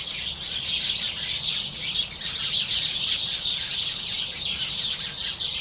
Saint-Pierre-la-Garenne, France - Sparrows
The crazy sparrows are fighting on a tree, like they do every morning !